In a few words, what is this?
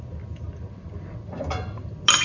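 kitchenware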